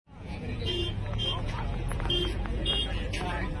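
Roadside hubbub: several people talking and calling out over a steady low rumble of vehicle traffic, with four short high-pitched tones in the first three seconds.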